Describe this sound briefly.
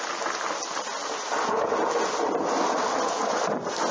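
Rain falling steadily.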